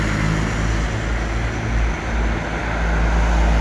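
Steady outdoor traffic rumble from road vehicles, with low wind noise on the microphone.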